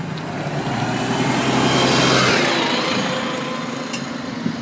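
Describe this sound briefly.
Single-deck diesel bus driving close past.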